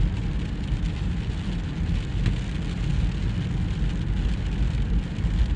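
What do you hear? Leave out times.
Steady low rumble of a car driving on a wet road, heard from inside the cabin, with rain on the windscreen.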